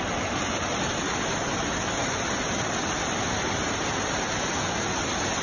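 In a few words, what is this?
waterfall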